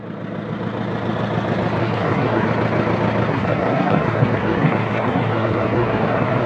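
Boat engine running steadily, fading in over the first two seconds.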